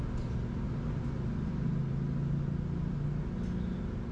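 Ride noise inside an Irizar ie tram battery-electric bus on the move: steady road rumble with a low hum that grows stronger from about two to three and a half seconds in.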